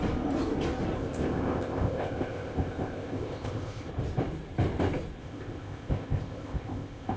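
A Hankyu 8000 series electric train heard from inside the car while running. The wheels click over rail joints, in a sharp pair just before five seconds in, and a steady hum fades out about three seconds in.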